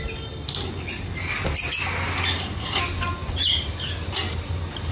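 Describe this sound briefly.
Many small parrots, lovebirds, chirping and squawking in a breeding aviary: a dense chatter of short, shrill calls overlapping throughout.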